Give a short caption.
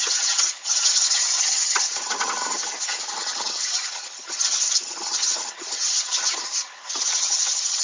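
A cloth pad rubbed back and forth by hand over a mahogany tabletop, working in a freshly poured finish and wiping off the excess.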